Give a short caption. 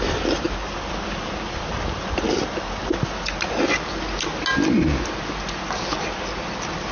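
Eating at a table: a person chewing and slurping food, with scattered sharp clicks of chopsticks and a spoon against steel bowls.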